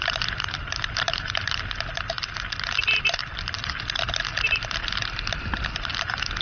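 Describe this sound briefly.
Rain drops hitting the camera in dense, irregular clicks, over the low steady running of a Honda XR150 motorcycle on a wet road.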